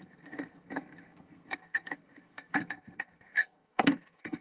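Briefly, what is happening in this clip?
Rusty sheet-metal parts of an old kerosene hurricane lantern handled and turned over by hand: irregular metal clinks, rattles and knocks, with a few sharper knocks standing out.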